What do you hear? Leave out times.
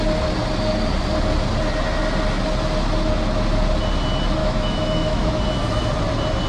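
Articulated bus's engine running steadily with a constant hum as it manoeuvres.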